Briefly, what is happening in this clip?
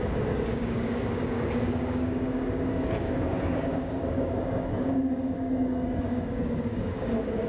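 Pesa Swing 122NaSF low-floor tram running, heard from the passenger cabin: a steady rumble of wheels on rails, with a motor whine that slowly rises and falls in pitch as the tram speeds up and slows down.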